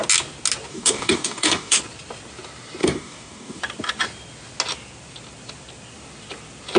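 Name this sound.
ratchet wrench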